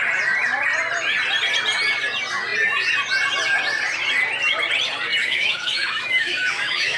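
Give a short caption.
White-rumped shama singing, rapid varied whistles and trills, layered in a dense chorus of other songbirds singing at the same time.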